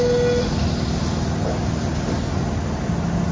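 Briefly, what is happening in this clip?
Running noise inside a Goninan-built Tangara electric train in motion: a steady hum from the traction equipment and wheels on the rails.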